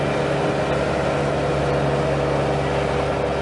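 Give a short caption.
Deutz four-cylinder diesel engine of a 2000 Bobcat 863 skid steer running steadily.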